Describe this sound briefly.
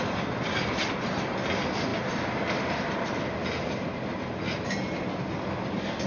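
Freight train of boxcars rolling past: a steady rumble of steel wheels on rail, broken by sharp clicks and clanks of the wheels.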